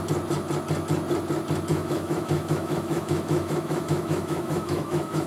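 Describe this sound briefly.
CNY E900 computerized embroidery machine stitching a test design, its needle running in a fast, even rhythm over a steady motor whine.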